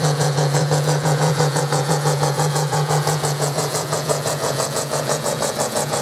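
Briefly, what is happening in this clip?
Competition pulling tractor's engine running hard under load as it drags the weight sled down the track.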